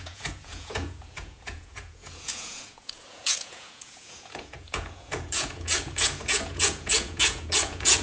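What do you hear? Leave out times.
Hand socket ratchet clicking in short, repeated back-and-forth strokes, running nuts down onto the carburetor mounting studs.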